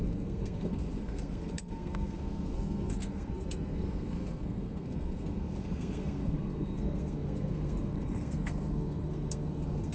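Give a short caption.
Airliner cabin noise as the plane rolls out after landing and turns off onto a taxiway: a steady deep rumble of the jet engines and wheels on the pavement, with a steady hum and scattered light clicks and rattles.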